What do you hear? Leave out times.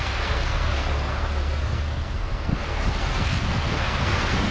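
Off-road vehicle driving along a muddy dirt track: a steady low engine and road noise, with wind buffeting the microphone on the outside of the vehicle.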